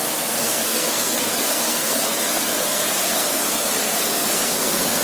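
Steady, even hiss with no distinct events: the background noise of the recording.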